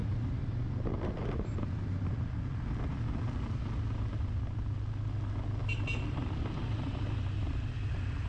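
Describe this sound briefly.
A car driving steadily through town traffic: a constant low engine and road drone.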